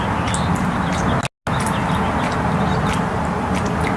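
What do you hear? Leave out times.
Small fountain jet splashing and trickling back into a shallow, stone-lined bird bath: a steady watery patter with scattered droplet ticks.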